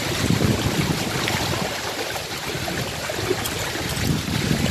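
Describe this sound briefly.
Wind buffeting the microphone in uneven gusts over small sea waves washing against shoreline rocks.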